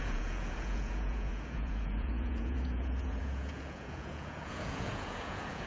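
Steady vehicle rumble with a deep low hum, which eases off about three and a half seconds in.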